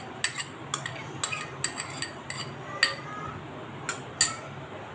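Metal spoon clinking and scraping against a glass as ginger-garlic paste is scraped out into the pot: a run of irregular sharp clinks, the loudest about two and a half and four seconds in.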